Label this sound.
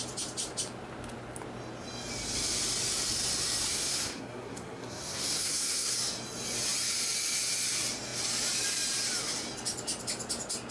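robot motor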